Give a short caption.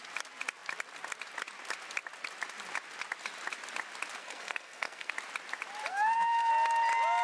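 Audience applauding with dense clapping.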